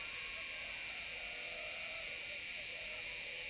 Ulupınar Mahallesi, Unnamed Road, Kemer/Antalya, Turkey - Cicada
A cicada singing with a beginning and an end, daytime
July 2017